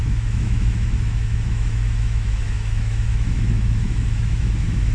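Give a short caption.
Steady low drone of marine engines over rushing, churning water in the wash between a pilot boat and a moving ship's hull.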